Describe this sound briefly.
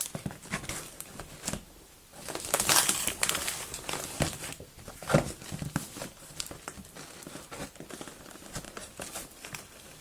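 Packing tape on a cardboard box being cut and picked at with a small blade: scratchy scraping and crinkling of tape and cardboard.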